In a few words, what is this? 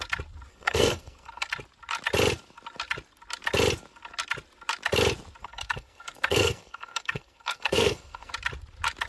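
chainsaw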